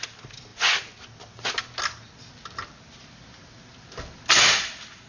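Pneumatic coil nailer firing nails through a plywood sheathing panel into the wall framing. Several short, sharp shots come at irregular intervals, the loudest about three-quarters of the way through.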